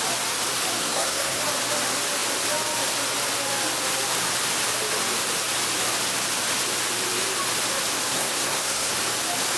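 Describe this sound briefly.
Artificial waterfall: a sheet of water pouring down a wall of glass panels into a shallow pool, splashing steadily and evenly throughout.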